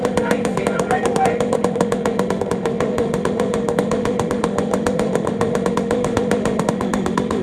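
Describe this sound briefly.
Husqvarna 562 two-stroke chainsaw running steadily out of the cut with an even, rapid pulse.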